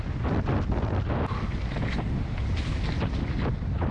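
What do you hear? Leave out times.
Wind buffeting the microphone of a camera carried on a downhill mountain bike at speed, with frequent knocks and rattles from the bike over rough ground.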